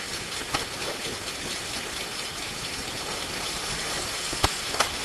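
Lit manual fuses on an amateur rocket burning with a faint, steady hiss, with a few small pops.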